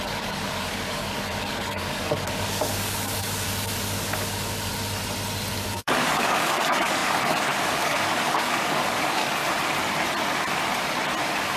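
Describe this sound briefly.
Potato chips deep-frying in hot oil.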